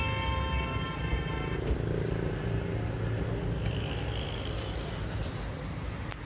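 Road traffic running past with a steady low engine rumble; a vehicle horn is held for about two seconds as it begins.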